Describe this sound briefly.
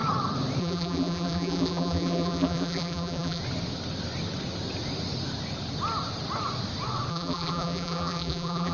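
A bird calling in runs of short, evenly spaced, repeated calls.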